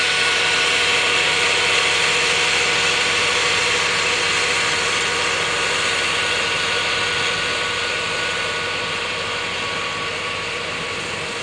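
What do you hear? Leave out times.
Kubota B3030 compact tractor's three-cylinder diesel engine running steadily under load while its front-mounted snowblower throws snow.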